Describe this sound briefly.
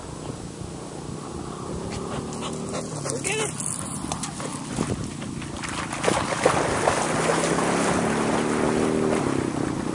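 An engine droning steadily.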